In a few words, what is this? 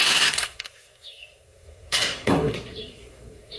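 impact wrench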